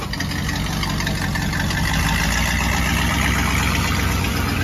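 1982 Dodge W150's 318 V8 engine running as the truck moves off, growing louder about two seconds in and easing toward the end.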